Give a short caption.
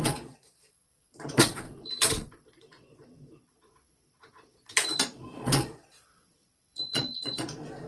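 Badminton racket being strung on a stringing machine with BG80 string: irregular sharp clicks and knocks of the clamps and frame, and rustling as string is pulled through, at times over a low steady hum. Several short high beeps come in between.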